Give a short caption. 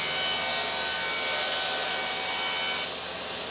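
Table saw running as a clear plastic sheet is fed through the blade, a steady cutting noise with high whining tones.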